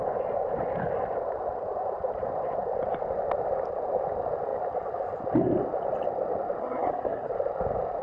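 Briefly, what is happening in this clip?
Underwater ambience picked up by a submerged camera: a steady muffled drone, with a few short low gurgles and thumps scattered through it.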